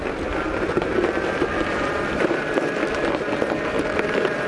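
Electric drive of a converted antique Massey-Harris tractor, a NetGain Warp 9 motor on 48 volts, running with a steady whine as the tractor rolls over gravel, tyres crunching with many small crackles.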